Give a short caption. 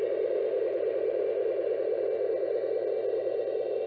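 Lionel O-gauge model train running past on three-rail track: a steady, loud running sound from the wheels and motors together with the locomotive's onboard sound system.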